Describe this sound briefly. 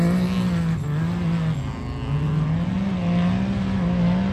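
Can-Am Maverick X3 UTV's turbocharged three-cylinder engine revving hard.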